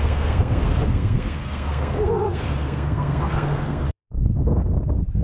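Wind buffeting the microphone over wave and water noise on a boat, with a steady low hum underneath and a short warbling pitched call about halfway through. The sound cuts out abruptly about three and a half seconds in and comes back as quieter, crackly rustling.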